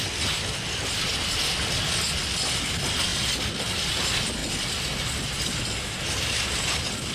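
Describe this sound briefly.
A long freight train of open-top gondola wagons rolling past close by, with a steady heavy rumble and clatter of wheels on rail.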